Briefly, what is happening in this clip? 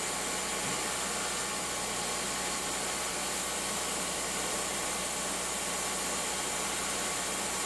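Hydraulic portable sawmill's engine running steadily and powering the hydraulics while the log loader lifts a log onto the mill bed.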